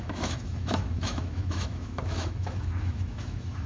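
A hand rubbing and twisting a plastic end cap on the end of a plastic pipe, making a series of short, irregular scrapes. A steady low hum runs underneath.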